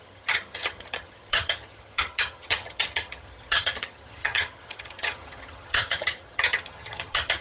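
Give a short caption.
Hand socket ratchet clicking in short irregular runs as wheel bolts are run in and lightly tightened.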